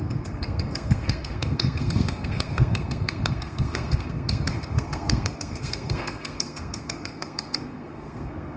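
A Pomeranian puppy gnawing on a thin plastic food tray: rapid, irregular plastic clicks and crackles from its teeth, thinning out near the end.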